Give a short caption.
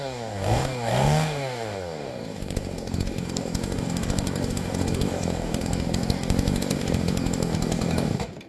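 Maruyama BCS20CSN brush cutter's small two-stroke engine running.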